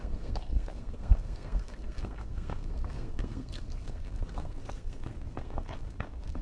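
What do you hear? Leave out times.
Close-miked chewing of a person eating with her hand, with many small wet mouth clicks and smacks, mixed with soft sounds of fingers mixing rice and curry on a steel plate.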